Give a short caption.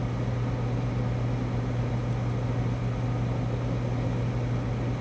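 Freezer running with a steady low hum that stays even throughout.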